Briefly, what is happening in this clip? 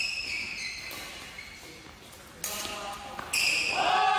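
Indoor badminton rally.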